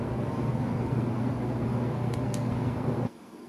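Bridgeport vertical milling machine running steadily, its motor and spindle humming with the end mill turning, with two faint ticks a little after one and a half seconds in. The sound cuts off abruptly about three seconds in, leaving quiet room tone.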